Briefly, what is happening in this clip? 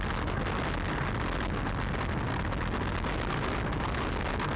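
Steady rush of wind over the microphone mixed with the rumble of hard wheels rolling on asphalt, heard from on board an engineless soapbox cart running downhill at speed.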